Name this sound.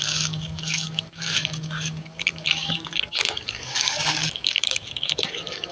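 cat eating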